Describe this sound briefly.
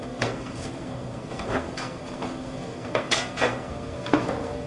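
Several scattered light knocks and clinks of kitchen cookware and utensils being handled, over a steady low hum.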